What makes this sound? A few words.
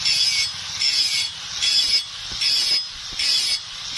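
hand tool scraping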